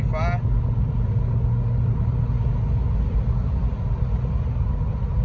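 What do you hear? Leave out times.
Steady low rumble of a VW MK4's 1.9 ALH TDI diesel engine and road noise heard inside the cabin, cruising in a high gear at about 1,900 rpm and 40 mph with the transmission coded for early, economy upshifts.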